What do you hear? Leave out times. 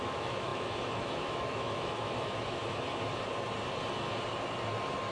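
Steady roar of a homemade soil-lined bucket furnace blasted by a small electric blower, fire and air rushing together.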